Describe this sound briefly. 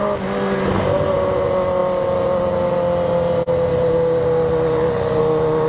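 Kawasaki ZX-10R's inline-four engine running steadily under the rider.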